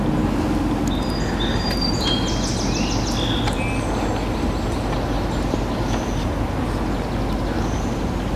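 Small birds chirping in short, high-pitched notes, with a quick trill, mostly in the first half, over steady outdoor background noise.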